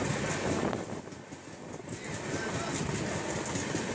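Passenger train running at speed, heard at an open carriage door: a steady rumble of wheels on track mixed with rushing air, dipping briefly about a second in before coming back up.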